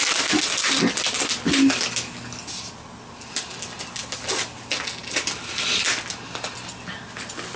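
Plastic snack wrapper crinkling as it is handled, then a few scattered sharp clicks and snips as it is cut open with scissors.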